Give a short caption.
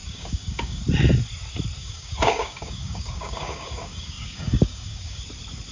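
Insects chirping steadily in a even, pulsing rhythm, with a few sudden knocks and thumps from work on the wooden shelter.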